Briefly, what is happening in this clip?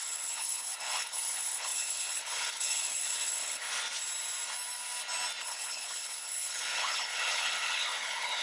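Shop-built CNC router running.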